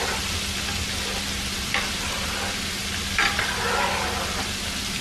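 Shrimp deep-frying in hot oil, a steady sizzle, while a slotted metal spoon stirs them. Two sharp clicks, about two seconds in and again about a second and a half later, as the spoon knocks against the pan.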